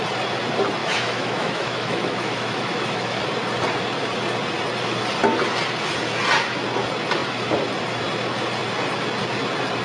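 Industrial oil press running: a steady mechanical noise with a few short squeaks and knocks through it.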